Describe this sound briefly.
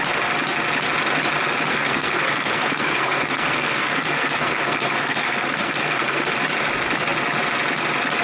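Small Chinese four-stroke model hit-and-miss engine running on the bench, with a fast, steady clatter of firing strokes and valve clicks.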